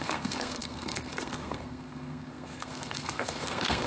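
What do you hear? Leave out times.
A cotton-canvas diaper bag being handled: fabric rustling and scraping, broken by scattered clicks and knocks.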